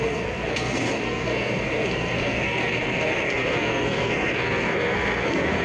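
Model trains running on three-rail track: a steady rolling rumble and rattle of metal wheels as a second train passes close alongside, over a steady low hum.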